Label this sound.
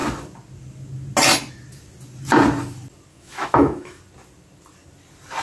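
knife chopping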